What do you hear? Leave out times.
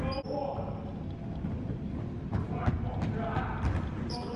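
Basketball bouncing on a hardwood gym floor, many irregularly spaced bounces, with voices talking underneath.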